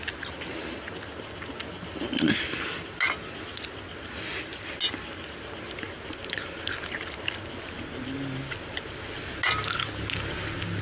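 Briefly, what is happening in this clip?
Close-up eating sounds of a man eating rice and fish curry by hand: soft chewing and mouth sounds with three sharp clicks.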